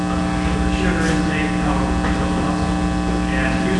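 Steady electrical mains hum, with faint, distant voices under it.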